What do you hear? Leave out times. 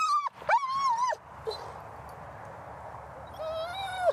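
Hunting dog whining eagerly to be sent out on a retrieve, four high whines that rise and fall, in two pairs.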